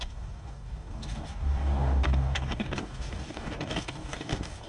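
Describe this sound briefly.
Hand work in a car's engine bay: scattered clicks, knocks and rattles of plastic and rubber engine parts being handled and fitted, with a couple of duller thumps.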